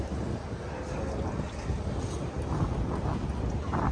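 Wind buffeting the microphone over a steady low rumble of a Segway Ninebot ES4 electric scooter rolling along a paved street.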